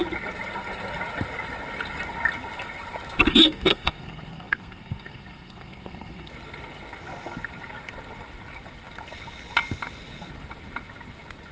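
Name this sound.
diver bubbles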